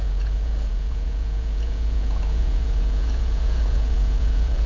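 Steady low electrical hum in the recording, with a thin steady higher tone over it and a few faint clicks.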